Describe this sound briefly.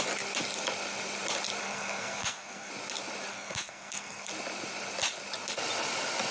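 Chef's knife chopping a red bell pepper into chunks.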